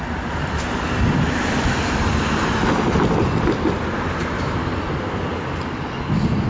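Amtrak passenger train with its diesel locomotive running alongside the platform, a steady rumble, with wind gusting on the microphone.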